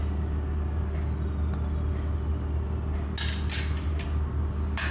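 A metal spoon clinks against ceramic bowls a few times, mostly in the second half, as chilli powder is spooned into a bowl of gram flour. A steady low hum runs underneath.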